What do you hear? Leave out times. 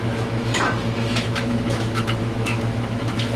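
Metal hand tools clanking and scraping on an ATV engine as its exhaust is taken apart.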